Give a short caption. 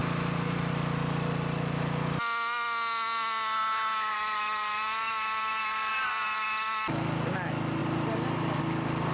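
Mollar GX200 6.5 hp single-cylinder four-stroke engine, fed LPG through a homemade gas carburettor while its gas and air setting is being adjusted.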